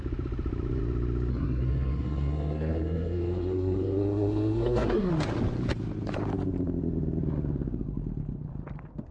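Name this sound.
motorcycle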